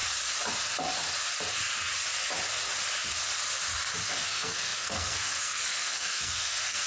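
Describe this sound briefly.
Chopped tomato and onion-spice masala sizzling in a nonstick kadai while a wooden spatula stirs and scrapes through it, with frequent light knocks of the spatula on the pan.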